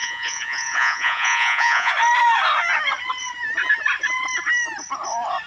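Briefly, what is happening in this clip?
Several gamefowl roosters crowing over one another, one crow starting as another ends, so the calls run on almost without a break.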